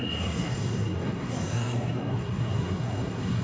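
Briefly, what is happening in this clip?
Double-stack intermodal freight cars rolling past on a sharp curve, their steel wheels squealing against the rails in a steady high-pitched tone over the low rumble of the train.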